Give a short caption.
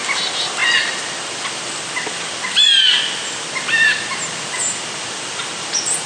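Birds calling: a short, harsh call of falling tones, repeated about half a dozen times.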